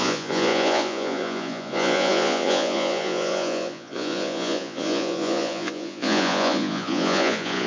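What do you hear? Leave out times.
Dirt bike engine revving in repeated bursts, its pitch rising and falling as the throttle is opened and closed.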